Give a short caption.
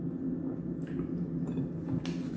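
Fingers picking at fried chicken and mushrooms on a ceramic plate, with scattered light clicks of contact on the plate.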